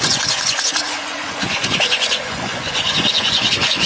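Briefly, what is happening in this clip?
A flat stone blade is ground back and forth on a wet boulder, making a rapid, rhythmic rasping scrape of stone on stone.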